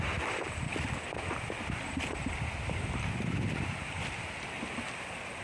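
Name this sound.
handling noise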